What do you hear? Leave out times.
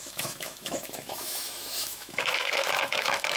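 Dry kibble rattling and clicking against a plastic slow-feeder bowl as a dog noses and eats its way around the bowl's knobs, in irregular bursts with short pauses between.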